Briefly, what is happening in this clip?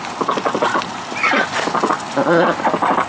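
A small flock of domestic ducks quacking and chattering in many short, irregular calls.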